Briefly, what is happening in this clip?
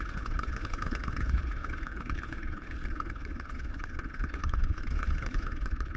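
Racing kart's single-cylinder four-stroke clone engine running hard at steady race speed, heard from on board, with wind buffeting the microphone underneath.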